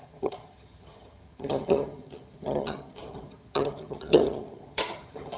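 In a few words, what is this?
screwdriver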